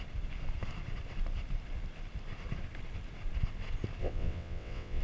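Mountain bike rolling over a dirt singletrack trail: a low rumble from the tyres and irregular knocks and rattles from the bike as it goes over bumps, with a few sharper knocks about four seconds in.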